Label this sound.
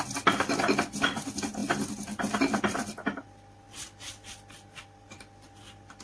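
mortar and pestle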